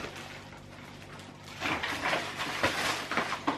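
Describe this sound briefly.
Rustling and light clicks of hands handling paint supplies and packaging on a tabletop, in two spells.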